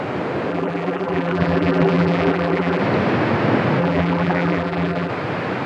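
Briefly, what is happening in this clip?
Cumbre Vieja volcano erupting: a continuous rushing noise from the vent and ash column that swells and ebbs like surf.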